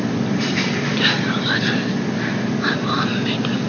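A woman whispering or mouthing softly: breathy, toneless voice sounds in short patches, over a steady low room hum.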